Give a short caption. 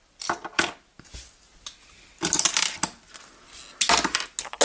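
Hard plastic LEGO parts clicking and clacking as a LEGO Ninjago dragon model and its loose flame pieces are handled.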